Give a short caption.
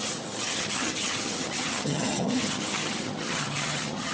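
Cloth rag rubbed back and forth over the metal rocker cover of a Land Rover 2.25 engine, wiping it clean: a steady scuffing made of many quick strokes.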